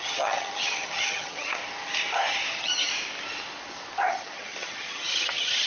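A dog barking in single barks, three times, about two seconds apart.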